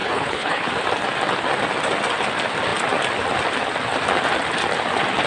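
Heavy rain pouring onto a wet street: a steady, loud hiss with faint scattered ticks of drops.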